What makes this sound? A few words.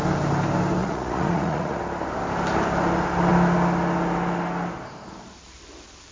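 motor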